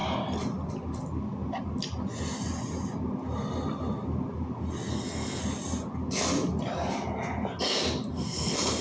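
A man breathing hard in and out through his open mouth in repeated hissing breaths, cooling a mouthful of chilli-hot food. One sharper, louder breath comes about seven and a half seconds in.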